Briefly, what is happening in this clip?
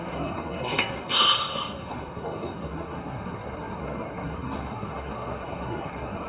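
Steady workshop background noise with a few short metallic knocks and scrapes as a welded metal pipe tee is handled and turned.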